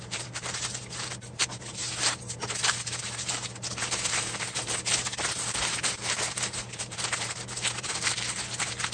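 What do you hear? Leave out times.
A steady low hum.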